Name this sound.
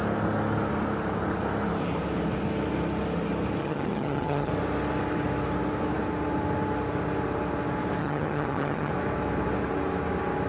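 boat engine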